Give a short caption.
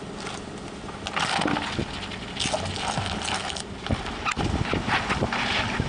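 Cars driving on lake ice under wind buffeting the microphone.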